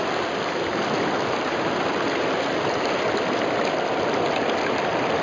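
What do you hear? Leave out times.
A river flowing.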